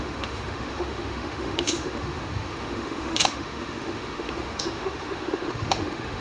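Six or so sharp single clicks, a second or two apart, over a steady low hum and hiss.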